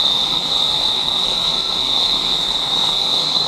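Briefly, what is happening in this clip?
Steady, loud rush of high-speed air in an iFLY vertical wind tunnel's flight chamber, the airflow blasting past the microphone, with a steady high-pitched whine on top.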